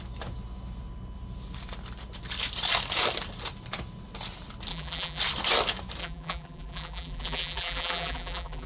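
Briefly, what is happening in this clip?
Plastic-foil trading-card pack wrappers crinkling and tearing, with card stacks rustling, as Topps Chrome packs are opened by hand.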